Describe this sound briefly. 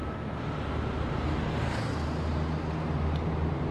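City street traffic.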